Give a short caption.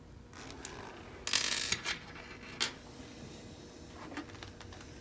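Small metal parts being handled: light clicks and taps of a metal encoder bracket and encoder turned over in the hands.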